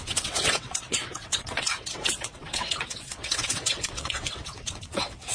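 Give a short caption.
Close-miked eating sounds: wet chewing and lip-smacking, with many short, irregular crunchy clicks as fried food is bitten and chewed.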